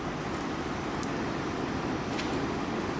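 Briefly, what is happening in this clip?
Fully engulfed Chevrolet Avalanche pickup burning: a loud, steady rushing noise of the flames, with scattered sharp crackles and pops.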